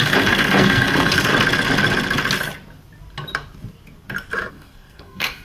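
Black domestic straight-stitch sewing machine running fast as it stitches a straight seam, a dense rapid ticking that stops abruptly under two and a half seconds in. A few light clicks follow as the fabric is handled.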